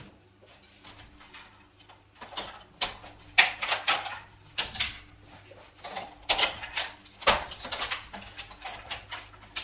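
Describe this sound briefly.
Fast-forwarded handling sounds of cables being cut and pulled off a CRT television: irregular clicks, snips and rattles of wire and plastic casing, over a steady low hum.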